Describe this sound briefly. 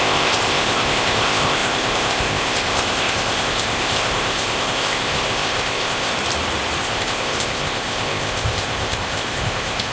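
Steady rain falling on puddled ground and leafy trees, an even hiss with scattered drop splashes.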